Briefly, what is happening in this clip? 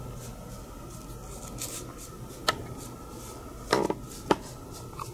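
Chinese ink brush dabbing and dragging on rice paper, heard as soft scratchy strokes with a few sharp clicks and taps.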